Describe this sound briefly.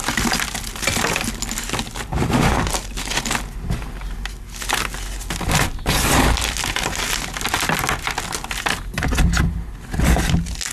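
Dyed gym chalk blocks crushed and crumbled between the fingers, giving irregular crunching and crackling over a soft powdery rustle.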